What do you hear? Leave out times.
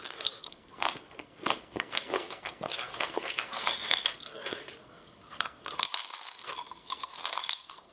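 Close-miked crunching and chewing of tortilla chips topped with salsa: many sharp bites and crunches in quick succession, with wetter chewing between them.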